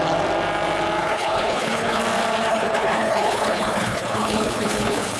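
Several Pro4 race trucks running together on the oval track, a steady engine din with overlapping pitches drifting up and down as the trucks come around.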